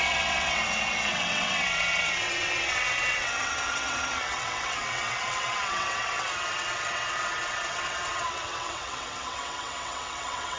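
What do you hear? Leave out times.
Water-cooled 2.2 kW VFD spindle of a Grizzly G0704 CNC mill running at high speed near 7,700 rpm: a whine of several tones that slowly falls in pitch and grows quieter as the spindle is brought down in speed.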